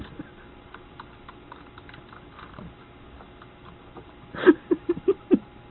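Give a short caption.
Computer keyboard keys clicking.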